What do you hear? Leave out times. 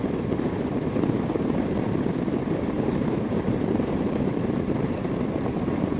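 Motorcycle riding at road speed: the engine running under a steady rush of wind, heard from the rider's helmet.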